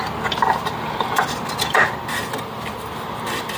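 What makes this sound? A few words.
oil filler cap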